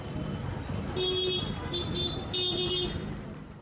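Car horn honking on the street: a half-second toot, two short toots, then a longer stuttering blast, over background street noise and chatter.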